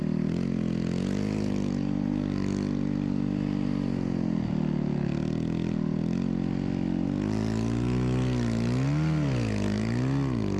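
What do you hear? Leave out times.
Snow bike's dirt-bike engine running under load, its pitch rising and falling as the throttle is worked.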